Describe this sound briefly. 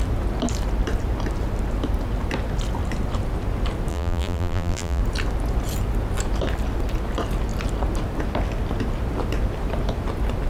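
Two people chewing and eating fried instant noodles and grilled chicken with forks, close to the microphone: wet chewing and mouth sounds with many short clicks scattered throughout.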